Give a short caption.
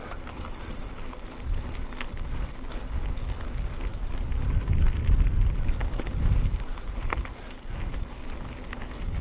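Mountain bike rolling over gravel: tyres crunching with scattered small clicks and rattles, over a heavy, fluctuating rumble of wind buffeting the microphone.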